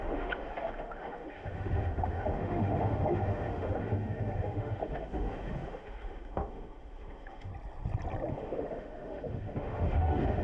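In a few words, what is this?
water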